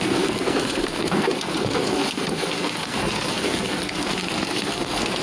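Heavy hail and rain pelting down: a dense, steady hiss packed with sharp ticks of hailstones striking.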